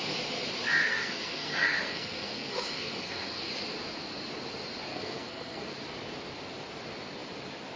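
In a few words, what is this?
bird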